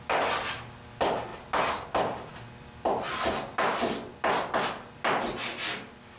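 Chalk writing on a chalkboard: a run of about a dozen short scraping strokes, irregularly spaced, as characters are written.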